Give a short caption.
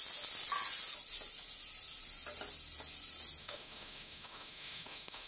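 Shallots and drumstick pieces sizzling in a little hot oil in a stainless steel pressure cooker.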